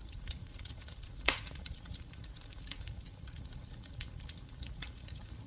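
Log fire crackling in a fireplace: scattered sharp snaps over a steady low rumble, with one louder pop about one and a half seconds in.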